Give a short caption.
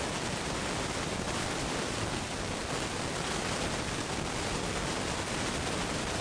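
Steady, even hiss that does not change.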